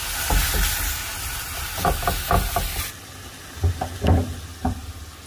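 Ground beef sizzling as it fries in a stainless steel pan, with a wooden spatula scraping and knocking against the pan. About three seconds in the sizzle drops off suddenly, followed by a few clicks as a gas stove burner knob is turned.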